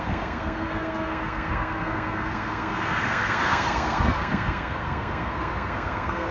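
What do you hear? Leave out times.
Highway traffic: cars and semi-trucks passing close by one after another, each swelling and fading.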